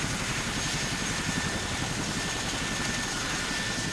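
Military transport helicopter's turbine engines running steadily, a low rumble with a faint high whine over it.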